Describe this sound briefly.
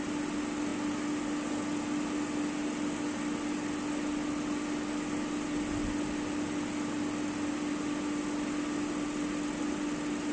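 Steady hum of running laboratory machinery, with a constant low tone, unchanged throughout.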